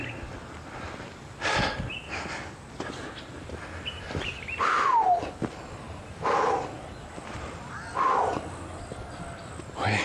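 A person breathing hard while climbing a steep footpath: four loud, heavy exhalations about one and a half to two seconds apart, the second with a falling, voiced sigh.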